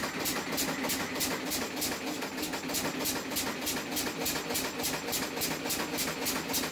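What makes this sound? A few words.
engine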